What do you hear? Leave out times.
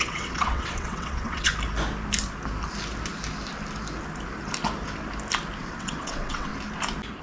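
Close-miked biting and chewing of a crispy fried chicken samosa.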